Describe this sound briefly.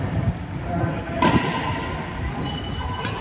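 Badminton racket hitting a shuttlecock.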